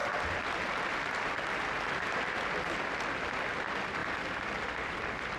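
Audience applauding, a dense patter of hand claps that eases off slightly near the end.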